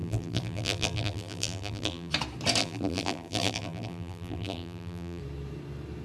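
Hard plastic marble-run parts (GraviTrax pieces) clicking and clacking against each other as they are handled and fitted together, a quick run of small clicks that thins out in the last couple of seconds, over a low steady hum.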